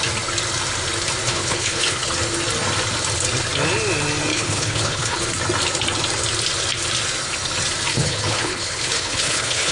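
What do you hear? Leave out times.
Kitchen faucet running a steady stream into a stainless steel sink, the water splashing over a wet cotton shirt being rinsed and worked by gloved hands. One short, sharp click late on.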